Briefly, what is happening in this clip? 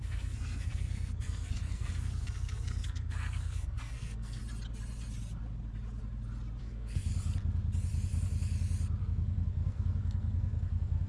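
ATV engine running steadily as it is ridden.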